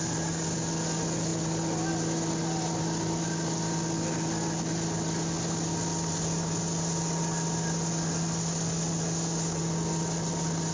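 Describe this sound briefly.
Motorboat engine running at a steady towing speed, a constant even drone, over the rushing hiss of the churning wake and spray.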